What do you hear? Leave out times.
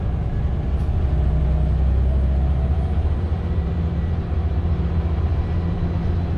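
Scania L94UB bus's engine and drivetrain running steadily inside the passenger cabin as the bus drives along, the engine note rising and falling as it changes speed.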